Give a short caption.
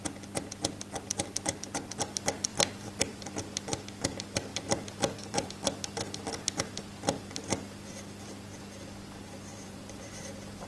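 Diamond needle file working the edge of a small hardened-steel watch hand against a wooden peg.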